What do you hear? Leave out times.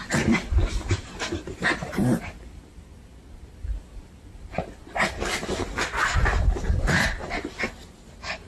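A small white bichon-type dog panting and snuffling in irregular bouts while it plays and burrows in a fabric blanket, with rustling of the cloth and a few soft thuds.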